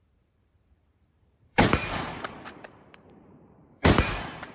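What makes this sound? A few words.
rifle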